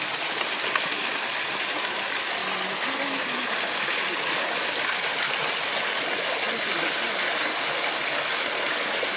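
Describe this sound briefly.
Steady splashing of running water: a jet spouting from an outdoor tap and falling onto rocks and a stream bed.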